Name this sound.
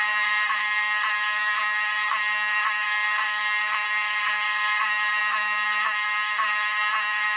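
fire alarm horn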